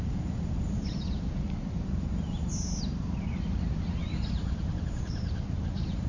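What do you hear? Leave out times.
Tropical rainforest ambience.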